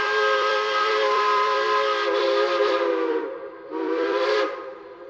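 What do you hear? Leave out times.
Steam whistles on Shay geared steam locomotives sounding a chord of several tones.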